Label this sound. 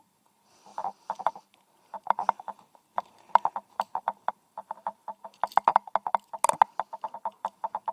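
lock pick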